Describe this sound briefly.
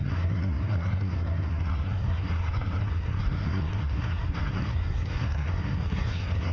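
Lifted off-road 4x4's engine running as the truck churns through a mud pit, a loud, steady, low sound.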